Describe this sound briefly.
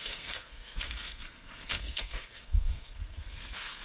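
Nylon tent fabric and stuff sacks rustling and crinkling as a lightweight backpacking tent is unpacked and shaken out, with scattered sharp clicks and knocks of poles and pegs being handled.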